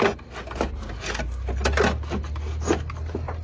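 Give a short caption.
Car alternator being worked loose and pulled out of the engine bay by hand: irregular metal clunks, knocks and scrapes.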